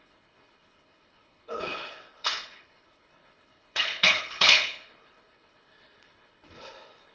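Loaded barbell being put down after a snatch: a dull thud about one and a half seconds in, then a quick run of sharp, ringing metal clanks about three and a half to four and a half seconds in, the loudest sounds here, as the steel bar is set onto steel jack stands.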